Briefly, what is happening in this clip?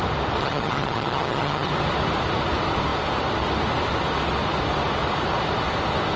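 Swiss S-Bahn commuter train running steadily, a continuous rumble of wheels on rail heard from inside the carriage.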